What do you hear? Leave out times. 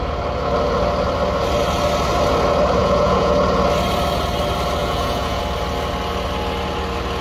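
Jet fuel truck's engine idling and its fuel pump running, a steady hum with several tones.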